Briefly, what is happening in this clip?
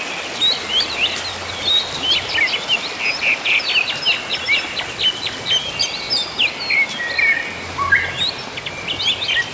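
Several wild birds chirping and calling at once: quick chirps and short whistled notes, some sliding down in pitch, over a steady rush of running water.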